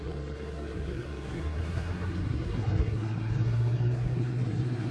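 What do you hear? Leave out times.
Detroit Diesel Series 50 engine and Voith DIWA 863.3 transmission of a 1995 New Flyer D40LF bus, heard from inside the cabin under way.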